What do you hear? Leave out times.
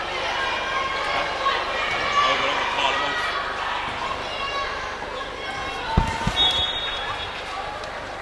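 Basketball arena sound during play: voices of players and crowd echoing in a large hall, with a few basketball bounces on the hardwood court.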